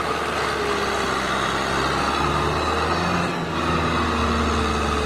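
Kubota M6040SU tractor's diesel engine running steadily under load as it pulls a cultivator through flooded paddy mud, with a brief dip in the sound about three and a half seconds in.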